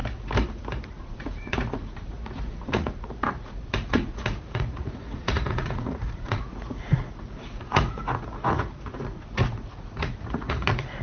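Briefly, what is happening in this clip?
Hands working at a motorcycle helmet's padded liner and shell edge: faint, irregular small clicks, taps and scratches of fingers pressing and tucking parts in.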